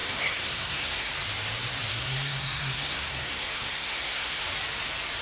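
Steady hiss of an old recording's background noise during a pause in speech, with a faint low hum underneath.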